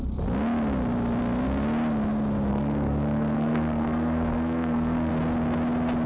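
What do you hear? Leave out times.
VW-powered woods buggy's engine, heard from on board, running loud as the buggy drives a rough dirt trail.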